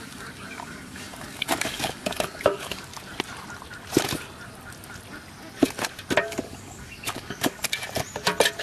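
Ducks quacking in short, irregular calls that come in clusters, over small crackles and rustles of a net being picked apart by hand.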